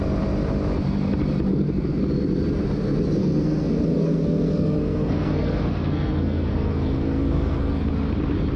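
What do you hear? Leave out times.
Motorcycle engines running on the move, their pitch rising and falling as the throttle opens and closes.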